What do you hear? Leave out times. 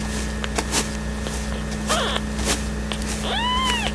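Newborn kitten, eyes not yet open, mewing: thin, high calls that rise and fall in pitch.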